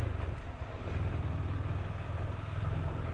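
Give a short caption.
KTM Duke 390's single-cylinder engine running as the bike is ridden slowly, its note wavering with the throttle.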